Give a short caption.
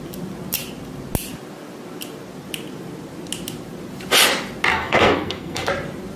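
Small hard 3D-printed resin model-kit parts clicking and ticking as they are handled and snapped together at the joints.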